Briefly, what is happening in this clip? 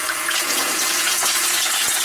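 Water running steadily from a kitchen tap into a stainless steel sink.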